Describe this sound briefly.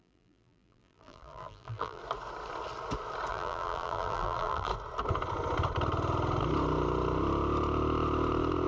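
Dirt bike engine running as the bike rides a dirt trail, its pitch rising and falling again and again as it accelerates and shifts, with wind and wheel noise underneath.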